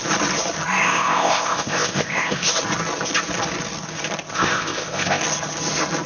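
A dog growling continuously as it grips and tugs, with a few short sharper noises mixed in.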